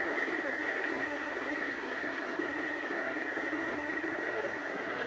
Underwater hydrophone recording of boats exiting South Haven Harbor to Lake Michigan